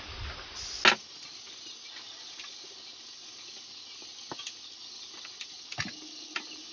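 Sporadic clicks and taps of people eating chicken and rice: a sharp click about half a second in, then scattered smaller clicks, with two close together near the end.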